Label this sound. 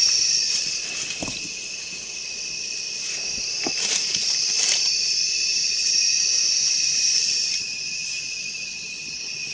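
insects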